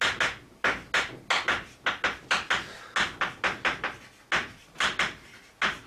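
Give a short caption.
Chalk striking and scraping on a chalkboard as characters are written by hand.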